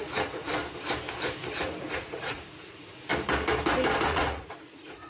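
A spatula scraping and stirring thick, moist dal paste around a steel kadhai in repeated strokes, about three a second, with a quicker run of strokes near the end. The dal is being stirred until its water cooks off and it turns crumbly.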